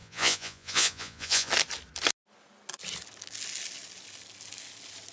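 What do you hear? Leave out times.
Slime worked by hand in several short takes: pressed through a wire grid, stretched until it tears, and squeezed and folded between the fingers. It gives dense runs of sticky crackling and popping.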